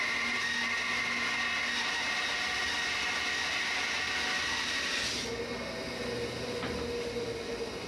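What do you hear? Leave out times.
JET JWBS-14SFX 14-inch steel-frame bandsaw (1¾ hp) resawing a quarter-inch slice off a 13-inch-tall black walnut board, the blade cutting steadily with a dust collector running.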